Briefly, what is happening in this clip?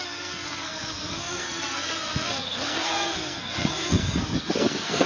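Parrot Anafi quadcopter's propellers whining as it hovers in to land, several high tones wavering as the motors adjust. Irregular low rumbles come in and out.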